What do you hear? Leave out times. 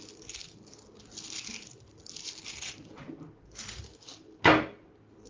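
Small magnetic metal balls clicking and rattling against each other in irregular bursts as a block of them is pulled apart and squeezed by hand.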